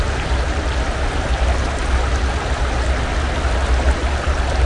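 Clear trout stream running steadily: a constant rush of water with a low rumble underneath.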